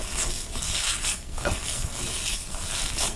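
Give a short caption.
A hand kneading raw kefta (minced meat with herbs and spices) in a bowl: faint, irregular wet squishing and squelching.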